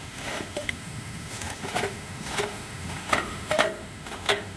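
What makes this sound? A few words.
barbecue grill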